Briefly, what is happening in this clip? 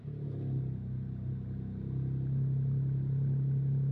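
BMW M4's 3.0-litre twin-turbo inline-six heard at the quad exhausts. It comes in suddenly and holds a steady idle.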